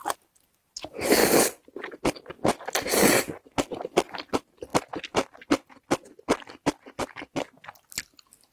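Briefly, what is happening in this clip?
Close-miked chewing and wet mouth sounds of someone eating black bean sauce instant noodles, with several loud noodle slurps.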